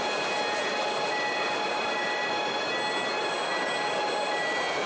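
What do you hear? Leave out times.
Electric motors of radio-controlled PistenBully snow-groomer models and their snow-blower attachment whining at several steady high pitches that shift now and then with the throttle, over a steady rushing noise and crowd murmur.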